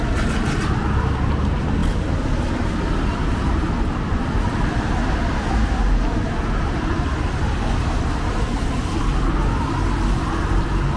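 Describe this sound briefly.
City street traffic: cars and buses running past, with tyres hissing on the wet road and a steady low rumble of engines.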